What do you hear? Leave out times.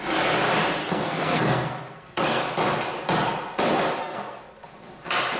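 Hard plastic rifle case handled on a concrete floor: a scraping rustle.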